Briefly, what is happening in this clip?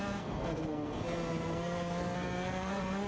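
2004 Honda CR125R's single-cylinder two-stroke engine, breathing through a full Pro Circuit exhaust, revving under way. Its pitch climbs and drops as the throttle opens and closes through the gears.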